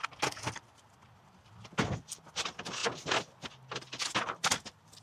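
A series of irregular knocks and clatters, about a dozen sharp hits, with a quieter gap about a second in.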